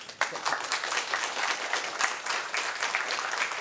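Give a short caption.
Audience applauding: many hands clapping at a steady level.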